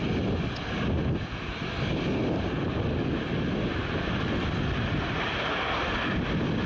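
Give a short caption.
Airbus A319-100's twin jet engines running at low taxi power: a steady whine over a low rumble.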